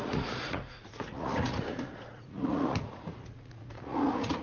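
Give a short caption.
Chest-of-drawers drawers being slid open and pushed shut one after another, about five scraping slides each ending in a knock.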